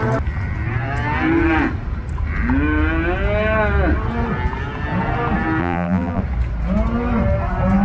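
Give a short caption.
A herd of cattle mooing almost without pause, many calls overlapping, each rising and falling in pitch, over a steady low rumble.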